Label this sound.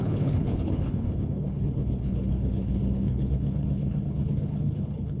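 car engine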